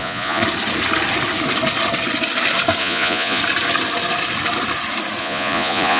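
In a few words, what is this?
running water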